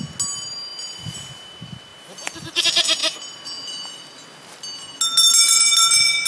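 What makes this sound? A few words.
goat bell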